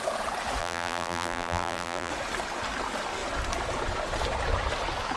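Water running steadily over a small weir in a stream, an even splashing hiss.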